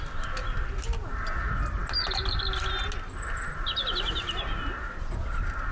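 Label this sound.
birds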